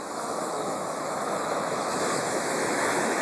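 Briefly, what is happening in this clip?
Ocean surf on a sandy beach.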